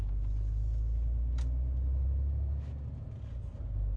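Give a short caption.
MAN TGX 470 truck's straight-six diesel engine and road rumble heard from inside the cab while driving, a deep steady drone whose pitch slowly rises and falls with speed, dipping briefly a few times. Occasional sharp clicks and knocks sound over it.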